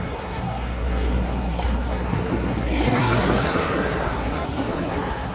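Road traffic noise: a steady low rumble of vehicles, swelling as one passes around the middle.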